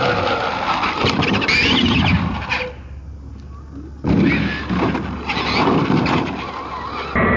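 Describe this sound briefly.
Radio-controlled monster trucks driving hard on dirt, their electric motors and gears whining as the pitch rises and falls with the throttle. Sharp thuds from landings off jumps are heard several times.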